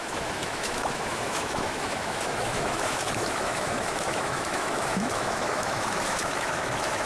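Shallow mountain creek running steadily over a rocky, gravel bed, with a few light knocks and splashes from wading boots stepping through the water.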